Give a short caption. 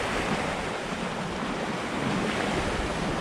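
Wind buffeting the microphone over the steady rush of the sea along a sailing yacht's hull as it runs downwind.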